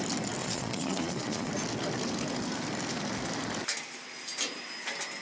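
Loud steady roar of airport apron noise. About three and a half seconds in it cuts off abruptly to a quieter background with a few sharp clicks: footsteps on the aircraft's metal boarding stairs.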